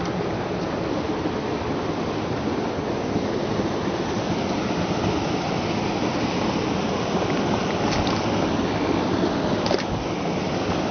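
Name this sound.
spillway water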